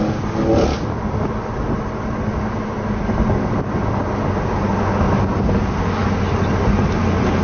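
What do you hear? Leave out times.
BMW M4 GTS twin-turbo straight-six under way, heard from inside the cabin over road noise.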